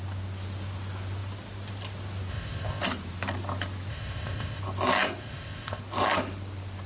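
Pencil scratching short marking strokes on a wooden workpiece: about four brief, faint rasps a second or two apart, over a low steady hum.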